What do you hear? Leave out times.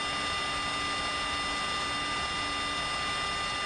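Jet airliner engines running steadily: an even rush of air with several high, steady whining tones above it.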